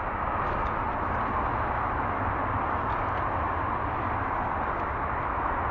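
Mountain bike riding along a leaf-covered dirt forest trail: a steady, loud rushing noise of tyres and air over the mic with a low rumble, and a few faint clicks.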